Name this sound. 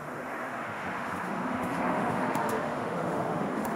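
vehicle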